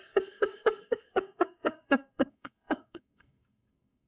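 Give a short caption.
A woman laughing: a drawn-out falling laugh.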